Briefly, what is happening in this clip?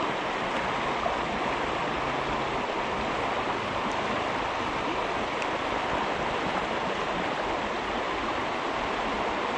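Small stream running over a shallow riffle into a pool: a steady, even rush of water.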